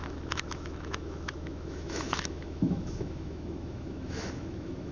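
Car engine idling, a steady low hum heard from inside the stopped car, with a few light clicks in the first couple of seconds and a brief hiss about four seconds in.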